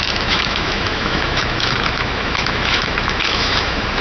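Paper rustling and crinkling as a small card is handled and slid into a paper pocket of a handmade tea-dyed paper journal, with scattered light taps and clicks, the sharpest about two and a half seconds in.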